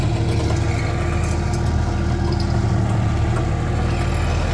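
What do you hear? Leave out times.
Bobcat skid-steer loader's diesel engine running steadily at idle.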